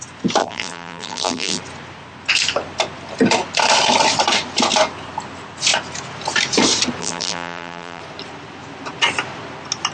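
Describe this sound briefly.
Irregular metallic clinks and knocks of hand tools, bolts and clutch parts being handled while the clutch disc and pressure plate are fitted to the engine's flywheel.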